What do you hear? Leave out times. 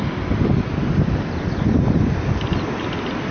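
Wind buffeting the microphone in gusts over a steady wash of sea surf breaking on the rocks below.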